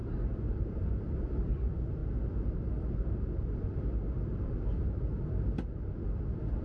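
Steady low cabin rumble inside an Airbus A220-100 in its climb: engine and airflow noise from its Pratt & Whitney PW1500G geared turbofans, with one small click about five and a half seconds in.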